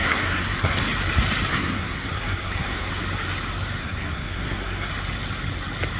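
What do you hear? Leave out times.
Steady splashing and lapping of water with a few small sharp splashes, from a crowded flock of American white pelicans feeding on the surface, over a low steady hum.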